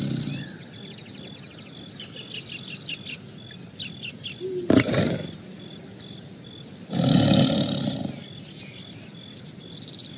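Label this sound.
tiger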